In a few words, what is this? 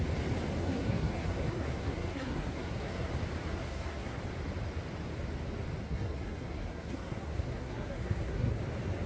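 ocean surf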